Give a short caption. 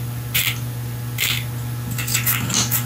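Light metallic clicks and taps, about fifteen at irregular intervals, as small laptop screws are removed with a screwdriver and set down in a pile on the table.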